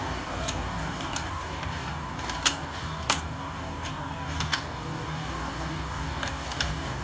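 Scattered sharp clicks and taps of Rotring Isograph technical pens and instruments being handled and set into their plastic case tray, about ten in all, the loudest about two and a half seconds in, over a steady low hum.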